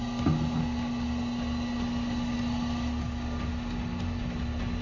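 Steady drone of an electric motor in kimchi-making machinery, one constant hum over a low rumble, with a single short knock about half a second in.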